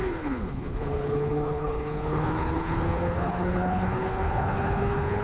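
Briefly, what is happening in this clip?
Suzuki GSX-R1000's inline-four engine heard from onboard at highway speed under heavy wind noise.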